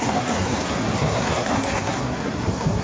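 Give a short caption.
Water rushing and splashing along the bow of a kayak under way, with some wind on the microphone.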